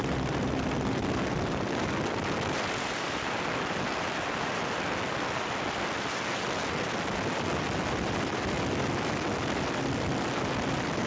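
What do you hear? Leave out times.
Light propeller airplane in cruise, heard from the cabin: a steady engine-and-propeller drone under heavy wind rush from the open door and window.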